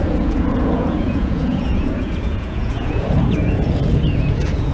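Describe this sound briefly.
Muffled low rumble of air buffeting the camera's microphone.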